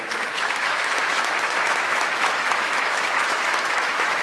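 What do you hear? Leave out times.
Large audience applauding.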